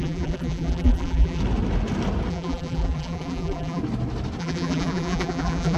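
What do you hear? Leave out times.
Automatic car wash heard from inside the car: water spray and spinning cloth brushes scrubbing over the windshield and body, a dense rushing noise with a low rumble.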